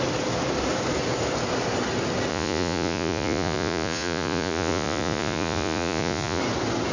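Steady rumble of O-gauge toy trains running on three-rail metal track, wheels rolling and clattering.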